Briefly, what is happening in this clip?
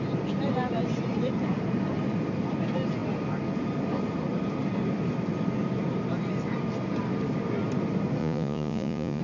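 Steady low rumble of airflow and engines inside the cabin of an Airbus A320 in descent, with a faint steady whine above it. Faint passenger voices are mixed in.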